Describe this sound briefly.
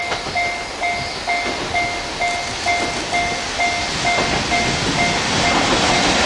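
Electric-hauled container freight train passing close by, the wagons' wheels clicking in a steady rhythm over the rail joints.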